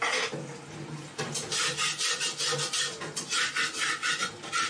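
Fresh jackfruit being torn apart by hand, bulbs and sticky fibres ripped from the core in a series of quick rasping tears, several a second.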